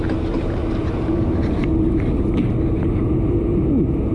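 A steady mechanical hum: one held tone over a dense low rumble, with a brief dip in pitch near the end.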